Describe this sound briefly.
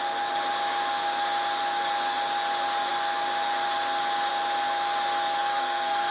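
Metal lathe running at a steady speed: a constant high whine over an even mechanical hum, unchanging in pitch and level.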